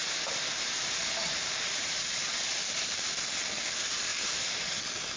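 Risotto rice sizzling and hissing in a hot skillet, just after a ladle of hot water has gone in, while it is stirred with a wooden spoon. The hiss is steady and eases off a little near the end.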